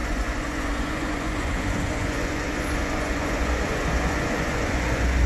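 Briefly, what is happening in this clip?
Street traffic.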